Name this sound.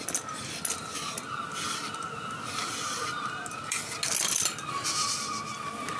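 dog brush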